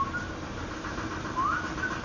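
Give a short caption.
Hand-held pneumatic air tool running in a series of short bursts.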